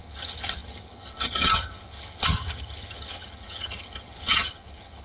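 Four sharp, short knocks and clicks, spread out with quiet between them, from a steel T-post being worked by hand into rocky ground.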